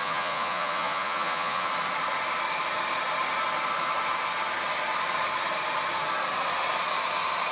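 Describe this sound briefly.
Handheld wet angle grinder running at medium speed with a coarse 30-grit diamond pad grinding agate: a steady, loud motor whine and grinding noise, its pitch wavering slightly as the pad is pressed and moved over the stone.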